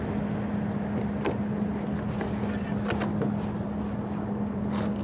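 Cardboard donut box being handled and its lid opened, giving a few sharp clicks and taps. A steady low hum runs underneath throughout.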